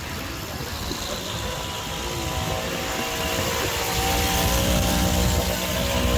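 Engine of a small tourist road train running as it drives along, heard from an open-sided carriage with road noise. It hums steadily and grows louder around the middle.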